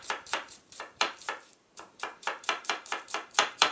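Chef's knife thinly slicing a red onion on a wooden cutting board: a quick, even run of knife strokes tapping the board, about four to five a second, with a short pause about two seconds in.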